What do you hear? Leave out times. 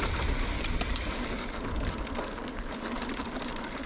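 Mountain bike being ridden down a dirt jump trail, heard from a camera mounted on the rider: a steady rush of tyre, wind and trail noise with rattling from the bike.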